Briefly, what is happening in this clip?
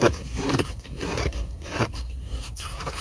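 Plastic fork raking and stabbing into a bag of Sonic nugget ice, the hard little pebbles scraping and clicking against each other and the plastic bag in a quick run of sharp scrapes.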